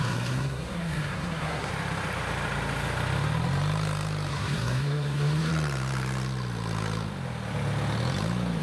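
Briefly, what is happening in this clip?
Mini tractor engine revving up and dropping back again and again.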